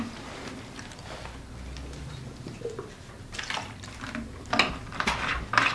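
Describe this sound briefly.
Handling noise from a plastic bottle and a folded newspaper: scattered clicks, knocks and paper rustles.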